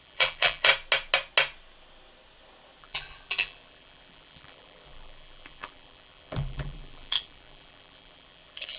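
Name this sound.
palette knife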